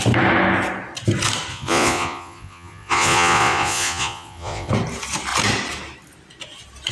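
An aluminium loaf pan is handled, flipped and set upside down on a plastic tray to turn out a baked cake: several knocks and thunks, with a longer rustling, scraping stretch about three seconds in.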